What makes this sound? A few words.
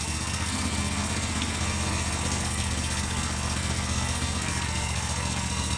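wood chipper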